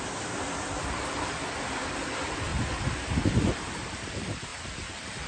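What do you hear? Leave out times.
A heavy tropical downpour gives a steady, dense hiss of rain on roofs, road and foliage.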